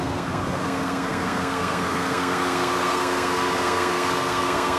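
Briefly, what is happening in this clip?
Jet boat engine running at speed under a loud rushing noise.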